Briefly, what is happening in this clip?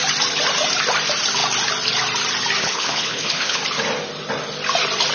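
Water splashing steadily as a bell-shaped sheet from a homemade fountain nozzle, pumped by a 775 DC motor, falls back onto a pond's surface.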